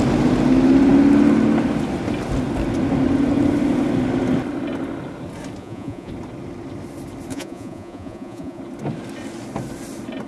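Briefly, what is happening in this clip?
Car driving on a wet road, heard from inside the cabin: the engine note rises and falls under a steady hiss of tyres on the wet surface.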